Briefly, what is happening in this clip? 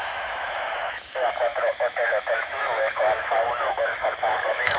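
Yaesu FT-470 handheld receiving the AO-91 amateur satellite's FM downlink: steady radio hiss with weak, noisy voices of other amateur stations coming through.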